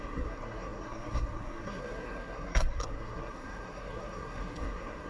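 A steady machine hum with several fixed pitches, broken by a few sharp knocks, the loudest about three seconds in.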